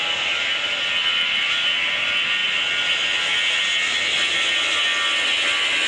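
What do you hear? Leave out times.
Airbus A320-214's CFM56 turbofan engines at takeoff power as the jet rolls down the runway past the listener.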